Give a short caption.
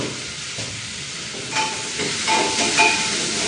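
Onions sizzling in hot oil in a steel pot, stirred with a metal spoon.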